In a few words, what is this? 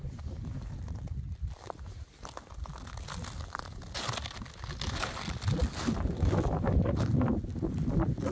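footsteps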